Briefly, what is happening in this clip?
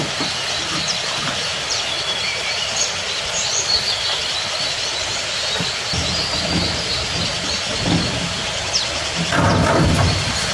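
Birds chirping against outdoor ambience, with a high, evenly repeated chirping and scattered light knocks.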